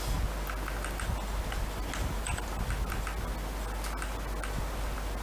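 Computer keyboard being typed on: an irregular run of light, quick key clicks.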